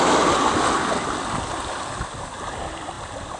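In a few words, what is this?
waves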